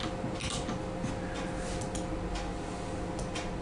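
Computer keyboard keys and mouse buttons clicking a few times, irregularly, over a faint steady hum.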